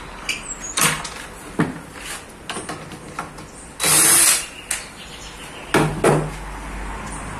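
Scattered wooden clicks and knocks from handling a dowel in a wooden jig, with a loud half-second hissing whir about three and a half seconds in as a cordless drill briefly spins the dowel; two more knocks follow a couple of seconds later.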